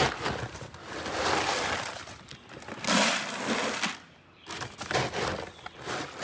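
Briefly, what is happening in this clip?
Dry feed pellets scooped with a plastic scoop from paper feed sacks and poured into a plastic bucket: a run of rattling, rustling pours with clicks of the scoop between them.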